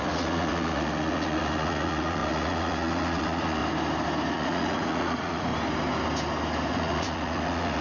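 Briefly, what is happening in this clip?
Sumo Crown tracked rice combine harvester's engine running steadily as the machine drives.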